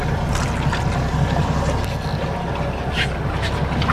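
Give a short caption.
Steady low rumble of wind and water around a boat at sea, with a few faint clicks.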